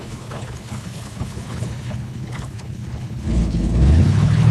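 An old Oldsmobile sedan's engine runs on the dirt track, then revs up loudly about three and a half seconds in as the car accelerates close by.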